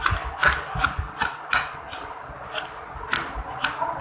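Homemade toothpaste-and-salt 'kinetic sand' being crumbled by hand in a plastic bowl, giving a string of sharp, irregular crunches. The salt crystals make it 'super duper crunchy'.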